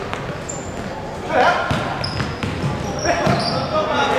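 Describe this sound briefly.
Basketball game on a wooden gym floor: the ball bouncing repeatedly, sneakers squeaking in short high chirps now and then, and players' voices, all echoing in a large hall.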